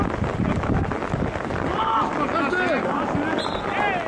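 Shouts and calls from players and spectators at an amateur football match, several short raised voices overlapping, loudest about halfway through.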